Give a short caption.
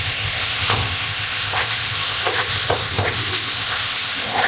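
Potato, cabbage and spring onion sizzling in hot oil in a non-stick frying pan, a steady hiss. A stirring utensil knocks against the pan now and then, a few sharp taps.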